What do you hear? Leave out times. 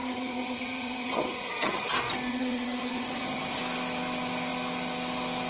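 Garage door guide rail roll forming machine running with a steady hum, its pitch holding level.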